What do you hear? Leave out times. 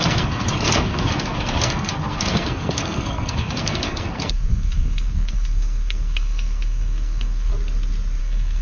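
A pickup pulling an old canoe trailer along a gravel drive, the trailer clattering and rattling and fading as it goes.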